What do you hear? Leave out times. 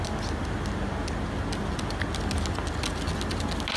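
Ringneck parakeets moving about a wooden tabletop and handling a set of keys: faint small taps and clicks throughout.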